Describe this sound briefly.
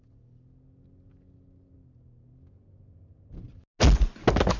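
A car's low steady hum.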